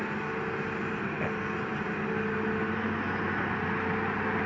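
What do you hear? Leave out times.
Hitachi Zaxis 200 hydraulic excavator running steadily as it digs.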